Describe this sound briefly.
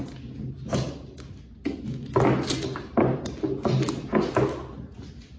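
Mahjong tiles clacking: irregular sharp clicks and knocks as tiles are set down on the table mat and knocked against one another while players draw, discard and arrange their hands.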